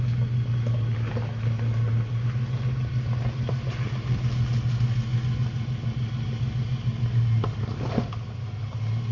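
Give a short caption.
Toyota FJ Cruiser's V6 engine running at low revs as it crawls over rock ledges, with a few sharp knocks of tyres on rock.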